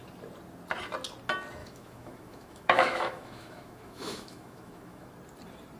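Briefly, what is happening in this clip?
Wooden spoon knocking and scraping against a pan while scooping curry noodles.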